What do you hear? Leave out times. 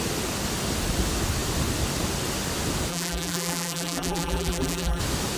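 Waterfall pouring into its plunge pool: a steady, even rush of water.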